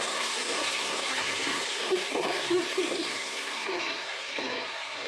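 Marinated chicken sizzling loudly in hot oil in a pan, a steady hiss that began just as it went in and eases slowly. A couple of short knocks sound near the middle.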